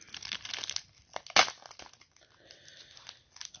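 Foil trading-card pack wrapper crinkling and crackling as it is worked open by hand, with irregular crackles and one sharp crack about one and a half seconds in.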